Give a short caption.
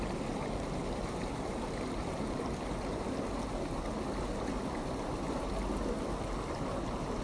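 Shallow stream flowing over and around stones, a steady babble of running water.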